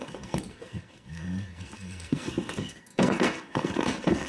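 Wrapping paper crinkling and tearing as a dog noses and paws into a gift-wrapped box, in scattered crackles with a louder flurry of rustling about three seconds in.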